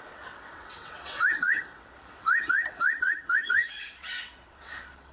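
A parrot giving short, sharp rising whistled calls: two about one and a half seconds in, then a quick run of about six a second later.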